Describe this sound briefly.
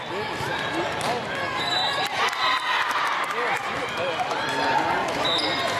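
Volleyball hall ambience: the ball being hit and bouncing again and again, overlapping chatter and calls from players and spectators, and echoing in a large hall.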